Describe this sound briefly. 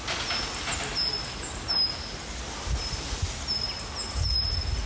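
Outdoor ambience with a bird calling again and again in short, high, paired notes over low rumbling background noise.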